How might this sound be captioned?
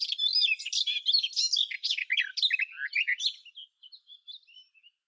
Sound effects > Animals
A recording of a Garden Warbler. Edited using RX11.